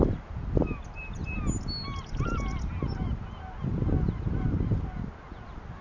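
A distant flock of birds calling, many short calls overlapping throughout, with gusts of wind rumbling on the microphone, strongest about three and a half to four and a half seconds in.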